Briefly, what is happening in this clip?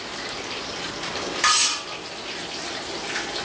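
Metal spoon scraping and tapping against the inside of a large metal cooking pot while spreading rice.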